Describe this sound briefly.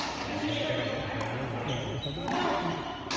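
Frontenis rally.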